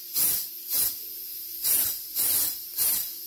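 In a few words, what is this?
pressure cooker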